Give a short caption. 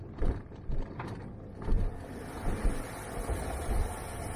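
Jeep driving along a sandy dirt road, heard from inside: a steady low rumble of engine and tyres, with scattered sharp knocks and thumps as it rides over bumps.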